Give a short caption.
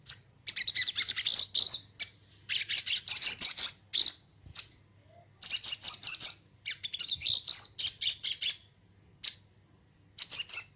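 Sogon bird calling in a long run of short, chirping bursts, one after another with brief pauses between them.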